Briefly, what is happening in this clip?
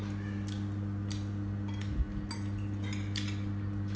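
Metal spoons and forks clinking and scraping against ceramic rice bowls, in irregular clicks, over a steady low hum.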